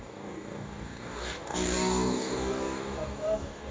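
A motor vehicle's engine passing close by, swelling to its loudest about two seconds in and then fading, with faint voices in the background.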